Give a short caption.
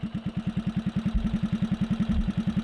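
1964 Honda C200 "Baby Dream 90" motorcycle's 90cc pushrod single-cylinder engine idling, with a rapid, even exhaust beat.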